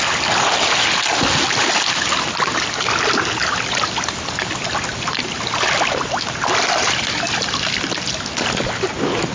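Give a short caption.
Splashes of a child jumping from the ladder of an above-ground pool into the water.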